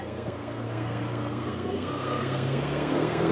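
A low steady engine hum, rising in pitch and growing louder in the second half as if a motor vehicle is approaching, with faint wavering voices or calls above it.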